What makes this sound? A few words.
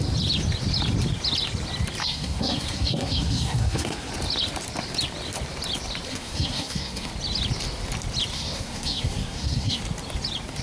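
horse hooves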